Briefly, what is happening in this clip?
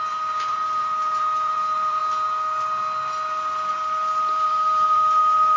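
Model Siemens Vectron Dual Mode locomotive running slowly at constant speed, its motor giving a steady high-pitched electric whine that grows louder as it draws near, with a few faint clicks.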